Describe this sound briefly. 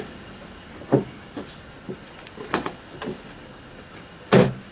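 Scattered light clicks and taps of hard plastic model-kit parts as the top section of an H0 Faller Plattenbau model is dry-fitted onto the floors below.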